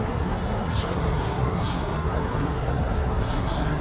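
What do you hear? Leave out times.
Outdoor city ambience: a steady low rumble of distant traffic, with short, high bird chirps scattered throughout.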